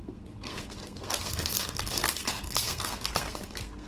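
Plastic chocolate wrappers being crinkled and torn open by hand, a rapid crackling that starts about half a second in and keeps going.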